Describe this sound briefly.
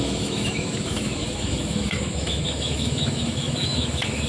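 Insects drone steadily at a high pitch.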